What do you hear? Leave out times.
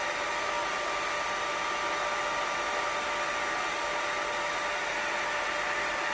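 Hand-held hair dryer with a diffuser attachment running steadily, drying curly hair: an even rush of air with a steady motor whine over it.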